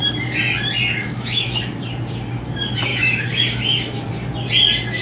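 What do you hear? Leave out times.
Puppy whimpering and squeaking.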